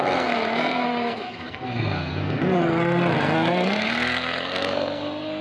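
Offroad rally truck's engine revving hard as it drives along the dirt track. The pitch falls and rises with throttle lifts and gear changes, dips about one and a half seconds in, then climbs steadily near the end.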